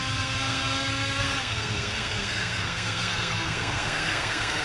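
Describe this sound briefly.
IAME Leopard 125cc two-stroke kart engine at racing pace, its revs climbing steadily along the straights and dropping sharply several times as the driver lifts for corners, over a steady rush of wind on the helmet camera.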